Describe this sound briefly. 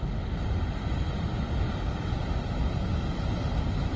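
Viking XPRS ferry passing close through brash ice: a steady engine hum over a rushing noise of the hull pushing through ice and water, growing louder as the ship nears, with wind on the microphone.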